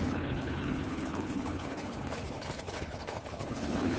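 Car engine running at idle, with a brief rise and fall in revs near the end.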